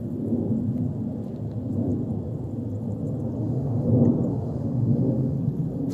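Low, rough rumbling noise that swells and fades, with a brief crackle near the end.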